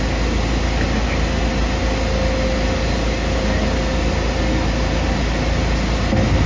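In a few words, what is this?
room tone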